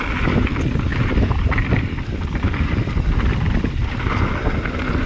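Mountain bike descending a dirt trail at speed: wind buffeting the action-camera microphone over the rumble of knobbly tyres on loose dirt and rock, with short knocks and rattles from the bike over bumps.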